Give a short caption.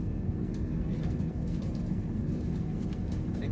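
Class 170 Turbostar diesel multiple unit heard from inside the carriage while under way: a steady rumble of its underfloor diesel engines and wheels on the rails, with a faint high whine and scattered light clicks.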